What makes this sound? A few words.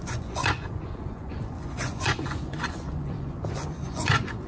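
vegetable peeler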